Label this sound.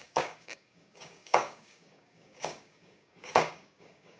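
knife chopping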